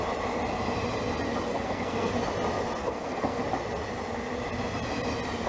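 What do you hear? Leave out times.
Coaches of an express train passing close at speed: a steady, loud rush of wheel and track noise.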